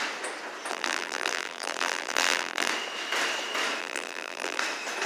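New York City Subway M train of R160 cars running on an elevated track, its wheels clattering over the rail joints about two to three times a second. A thin, steady high whine comes in about two and a half seconds in.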